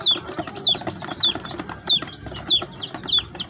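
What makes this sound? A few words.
chick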